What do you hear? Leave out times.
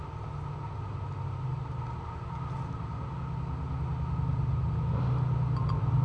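Hens pecking soup from a ceramic bowl over a steady low rumble.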